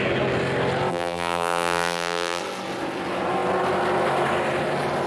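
A pack of Pro Truck oval-track race trucks running together, engines loud and steady. About one and a half seconds in, one engine's pitch sweeps as a truck goes past close by.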